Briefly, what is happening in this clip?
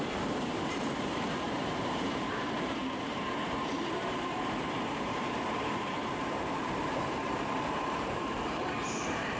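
JR electric commuter trains running through the station: a steady rumble of wheels on rail.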